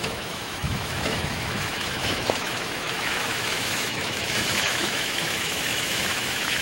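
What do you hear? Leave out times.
Water spraying from the open end of a garden hose onto grass: a low, steady hiss.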